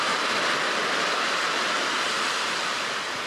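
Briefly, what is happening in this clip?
Sea surf breaking and washing up a sandy beach.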